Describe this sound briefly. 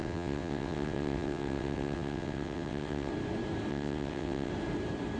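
Steady cabin noise inside an Airbus A320-232 in descent: the low rush of airflow over the fuselage and the drone of its IAE V2500 turbofan engines, with a thin steady whine over it.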